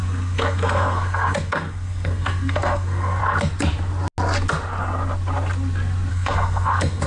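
Irregular clicks and knocks of things being handled close to the microphone, over a steady low electrical hum.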